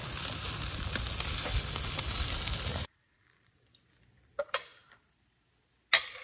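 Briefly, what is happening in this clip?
Whole red snapper sizzling on a charcoal grill grate.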